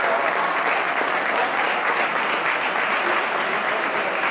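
Audience applauding, a steady patter of clapping.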